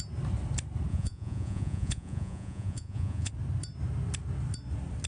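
Zippo lighter lid flicked open and snapped shut over and over: about a dozen sharp metallic clicks, roughly two a second. It is a click that sounds fairly good.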